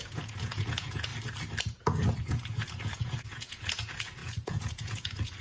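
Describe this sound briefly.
A wooden pestle (tapoli) grinding soft vegetables against a ridged earthenware grinding bowl (asanka): repeated rubbing and knocking strokes in a wet mash of garden eggs, turkey berries and onion.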